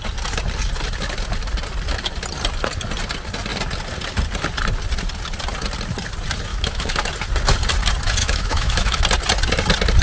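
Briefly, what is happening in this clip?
Front of an advancing lava flow crackling and whispering as its glowing crust cracks and shifts: a dense, irregular patter of small cracks and ticks over a low rumble.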